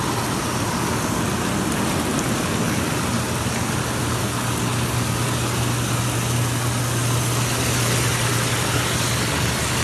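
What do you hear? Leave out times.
Artesian Spas 748B South Seas hot tub with its jets running.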